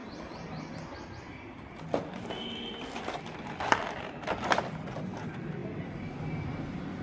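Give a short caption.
A cardboard toy box being handled.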